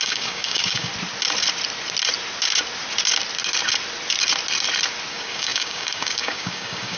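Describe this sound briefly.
550 paracord being handled and pulled through its knots: an irregular run of short scratchy swishes and rubs as the nylon cord slides through the weave and is tightened.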